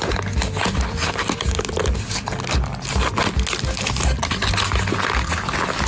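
A small cardboard blind box being opened by hand: fingers pry and fold back its flaps with crinkling and a string of irregular sharp clicks and crackles.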